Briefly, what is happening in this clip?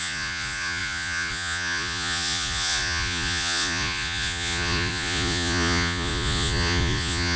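Powertec TR-150 cylinder electric shaver running as it is drawn in repeated strokes over close-cropped hair and stubble at the back of the head and neck. Its high-pitched buzz swells and eases with each stroke.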